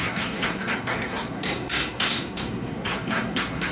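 Metal ball-tipped whisk scraping and clicking against the bottom of a nonstick Teflon skillet while stirring a sauce, in quick repeated strokes, the loudest few about two seconds in.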